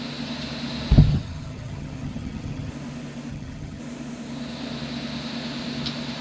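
Steady low mechanical hum of a fan-like machine, with a single dull thump about half a second in.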